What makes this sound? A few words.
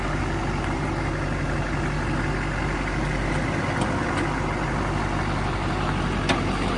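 diesel engine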